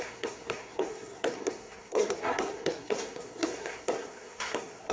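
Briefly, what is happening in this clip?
Chalk tapping and scratching on a chalkboard as characters are written stroke by stroke.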